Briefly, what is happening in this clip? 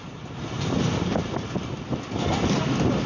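Passenger train coaches running along the track, heard from a coach window: a continuous rumble of wheels on rail, with irregular clicks and clacks of the wheels over rail joints.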